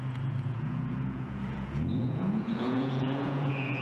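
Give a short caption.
Car being drifted: the engine runs steadily.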